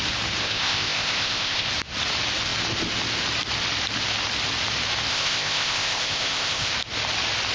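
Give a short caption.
Steady rain falling on the water and the boat, a dense even hiss.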